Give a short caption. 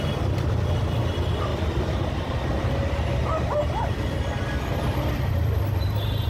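Busy city-street traffic with a steady low rumble of engines. Vehicle horns give several short honks throughout.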